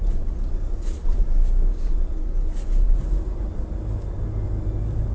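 Truck rolling slowly over cobblestones, heard from inside the cab: a steady low rumble from the engine and tyres, with a few short knocks or rattles.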